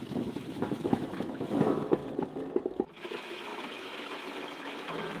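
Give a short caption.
Handfuls of garlic bulbs rustling and clattering in a metal basin as they are handled and tipped in from a metal tray.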